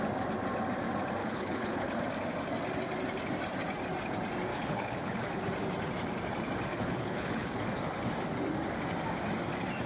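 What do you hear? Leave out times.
British Rail Class 47 diesel locomotive (Sulzer V12 engine) approaching and passing with a freight train of hopper wagons, growing steadily louder.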